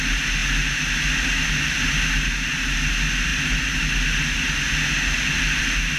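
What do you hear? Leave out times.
Steady in-flight noise of an Evektor EV-97 Eurostar light aircraft, heard from a camera on its tail: rushing airflow with a low drone underneath.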